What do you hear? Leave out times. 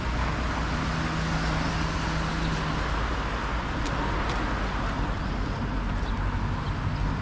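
Outdoor background noise.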